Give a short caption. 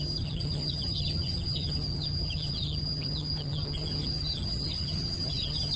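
A brood of young chicken chicks peeping, many short, high, falling peeps overlapping without pause, over a low background rumble and a steady faint high-pitched tone.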